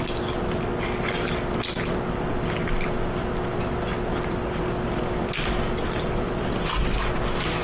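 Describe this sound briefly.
A person biting and chewing a Big Mac close to the microphone, with wet mouth sounds and small crunches.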